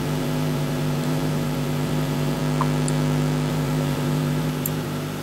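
Low steady electrical hum, with a few faint clicks about two and a half seconds in and again near the end.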